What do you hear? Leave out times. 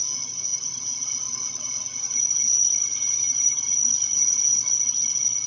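Bench metal lathe running with a steady high whine while a carbide-insert tool cuts a spinning aluminum workpiece.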